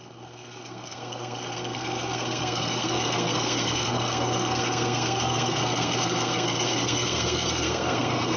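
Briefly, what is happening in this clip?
Drill press running, its bit boring through a short section of PVC pipe clamped in a vise: a steady motor hum under the cutting noise.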